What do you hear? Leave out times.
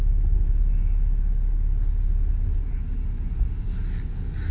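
Mercedes ML320 CDI's 3.0-litre V6 turbo diesel idling, a low steady rumble.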